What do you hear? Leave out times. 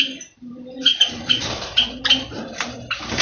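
White Java sparrows chirping in short, sharp clicks over a low repeated cooing note.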